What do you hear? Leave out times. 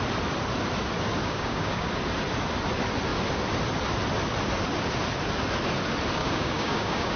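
Creek water rushing over boulders in a whitewater cascade, a steady, loud rush that does not change.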